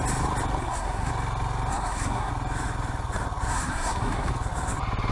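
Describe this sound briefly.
Single-cylinder adventure motorcycle engine running at low revs down a rough dirt descent, with wind noise over the microphone.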